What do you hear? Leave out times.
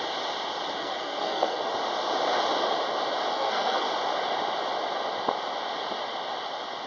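Sea surf breaking and washing up a pebble beach: a steady rush that swells and eases with each wave.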